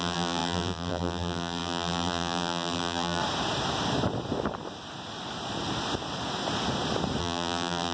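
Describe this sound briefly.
Waterfall pouring into a plunge pool: a steady, loud rush of falling and churning water.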